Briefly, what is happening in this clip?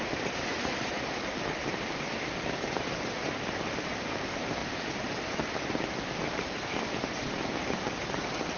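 Heavy rain falling steadily onto a flooded paved street and the tin awnings around it, splashing on the wet ground.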